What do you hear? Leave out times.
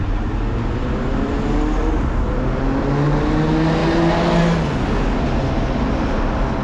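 Road traffic running close by over a steady low rumble.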